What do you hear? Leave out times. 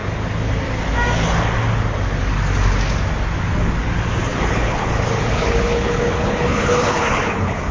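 Road traffic.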